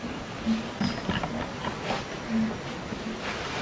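Handling noise as the camera is taken in hand and moved: a sharp click about a second in, then a few fainter clicks and soft rustles over low room tone.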